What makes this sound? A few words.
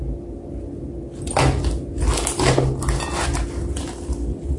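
slime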